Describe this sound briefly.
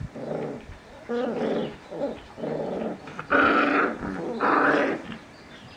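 Bouvier des Flandres puppies growling as they play-fight: a string of short growls.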